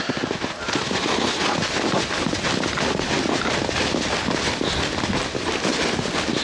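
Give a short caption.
Footsteps of a person moving quickly through deep snow, a steady run of crunching steps, with one louder thump late on.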